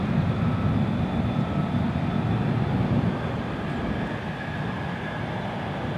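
Jet noise from an F-35A Lightning II's single Pratt & Whitney F135 afterburning turbofan heard at a distance: a steady low rumble with a faint thin whine above it. It eases off a little about three seconds in.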